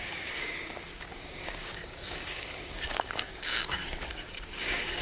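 Insects chirping steadily in the background of a summer lakeshore, with a few short clicks and rustles, including a brief hiss about three and a half seconds in.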